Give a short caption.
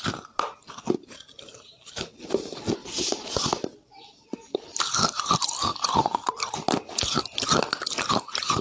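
Close-miked eating: crunching and chewing of a crisp, crumbly white food.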